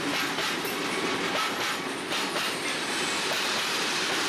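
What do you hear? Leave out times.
MLW diesel locomotive approaching and passing close.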